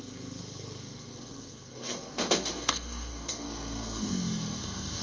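Several sharp clicks and knocks, a cluster about one and a half to two and a half seconds in and one near the end, from the metal and plastic parts of a disassembled air fryer being handled, over a steady low hum.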